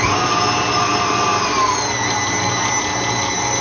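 KitchenAid Artisan stand mixer's motor whining as its dough hook kneads a stiff flour-and-water wrap dough; the pitch rises at the start as the speed is turned up, then eases down a little about two seconds in.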